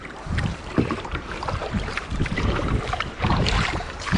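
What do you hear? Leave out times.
Kayak paddle strokes dipping and splashing in choppy sea water, under a heavy, gusting wind rumble on the microphone.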